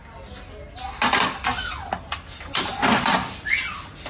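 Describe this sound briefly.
A wooden spatula scrapes and knocks stir-fried food out of a wok into a stainless steel pot, with scattered clinks and knocks of metal cookware.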